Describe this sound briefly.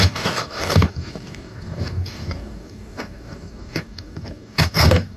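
Knife blade slicing and scraping through duct tape on a cardboard parcel: a series of short rasping cuts and rips.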